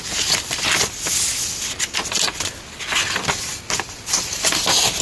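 Paper rustling as the thick, mixed-paper pages of a handmade junk journal are turned and handled by hand, in a series of brief rustles and soft flicks.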